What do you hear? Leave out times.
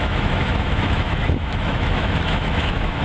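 Wind buffeting the microphone over the steady low rumble of a car ferry's engine.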